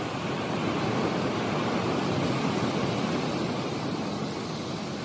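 Ocean surf washing onto a sandy beach: a steady rushing hiss that swells and eases slightly.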